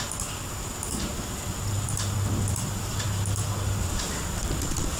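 Computer mouse clicks and keyboard key presses, sharp and irregular, with a closer run of presses near the end as a dimension value is typed in, over a steady low electrical hum.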